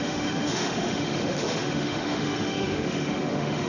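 Steady rumble and hum of an underground railway platform beside a stopped E235-1000 series electric train, with a couple of faint clicks.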